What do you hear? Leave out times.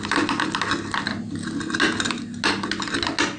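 Steel spoon stirring spice paste into yogurt in a bowl: rapid clicking and scraping of the spoon against the bowl.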